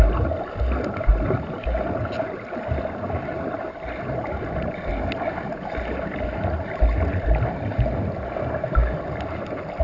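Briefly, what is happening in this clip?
Underwater ambience picked up by a submerged camera in its waterproof housing: muffled water noise with a steady hum and many irregular low thumps.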